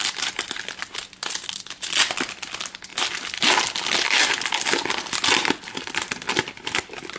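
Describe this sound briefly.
Foil trading-card pack being torn open and its wrapper crinkled in the hands.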